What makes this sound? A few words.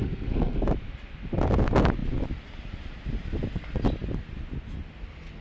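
wind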